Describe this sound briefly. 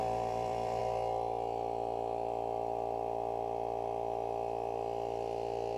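Small portable electric air compressor running, a loud, steady motor sound with no break.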